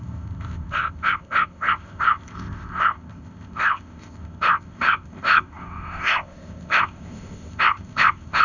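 A small dog yapping over and over in short, sharp barks, about two a second, over the steady low rumble of a moving train.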